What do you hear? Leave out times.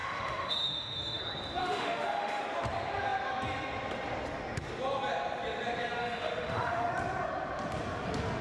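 Basketball bouncing on a hardwood gym floor during play, with voices calling and chattering in the echoing gym.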